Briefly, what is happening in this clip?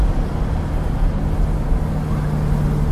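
A car's engine and road noise heard from the moving car: a steady, loud low hum with passing traffic.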